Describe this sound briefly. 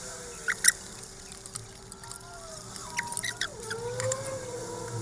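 Close-up eating sounds.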